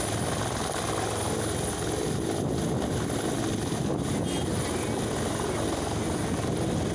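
Helicopter with its main rotor turning as it settles onto the helipad: a steady, loud rotor and engine noise with a fast low chop and a thin high whine.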